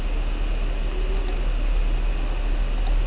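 Two faint computer mouse clicks, about a second and a half apart, over near-silent room tone with a low hum.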